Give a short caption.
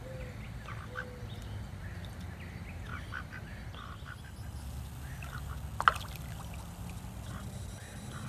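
Ducks quacking in short scattered calls, over a low steady hum.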